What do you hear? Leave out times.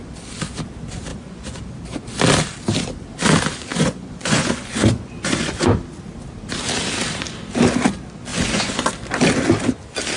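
Slime covered in metallic foil leaf being pressed and kneaded in a glass bowl: the foil crinkles and the slime gives many sharp crackles and pops.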